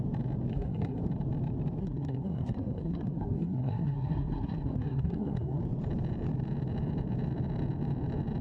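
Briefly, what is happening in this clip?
Steady cabin noise inside an Airbus A330-300 with GE CF6 engines in descent: a low rush of engine and airflow noise heard through the fuselage, with a faint high whine above it.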